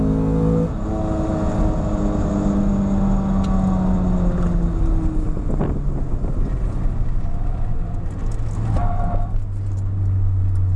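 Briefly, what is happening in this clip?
Peugeot 306 GTi-6's 2.0-litre 16-valve four-cylinder engine, heard from inside the cabin during a drag launch.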